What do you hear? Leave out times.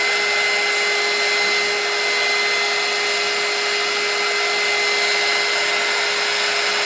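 Handheld craft heat tool (embossing heat gun) running steadily to dry wet marker ink on a canvas: a continuous blowing hiss with a steady high whine.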